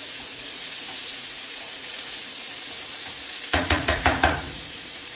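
Diced bacon, calabresa sausage, onion and chickpeas sizzling steadily in a frying pan. A little under four seconds in, about five quick knocks as the spatula is tapped against the pan's rim.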